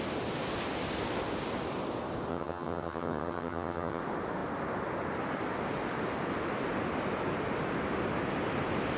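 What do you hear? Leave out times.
Pacific Ocean surf breaking and washing up the beach, a continuous rush that swells and eases several times, with wind buffeting the microphone.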